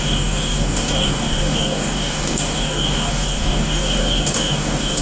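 A cricket chirping in the background, a steady pulse of high chirps about three a second, over a low steady hum, with a few faint clicks.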